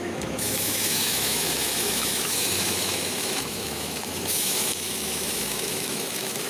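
Meat sizzling on a small camp grill: a steady hiss that starts about half a second in and swells twice.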